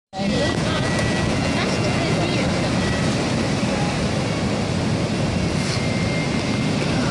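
Steady rumble of ocean surf breaking on a beach, with a brief bit of speech right at the start.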